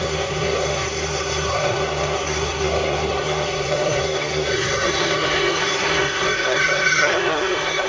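Small CNC router spindle running with a steady hum and whine while its router bit cuts a profile along the edge of a walnut board. A wavering note rides over the steady hum as the bit moves through the wood.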